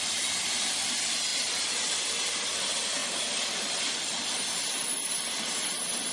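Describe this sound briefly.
MARC MP36 diesel-electric locomotive passing at speed at the head of a commuter train.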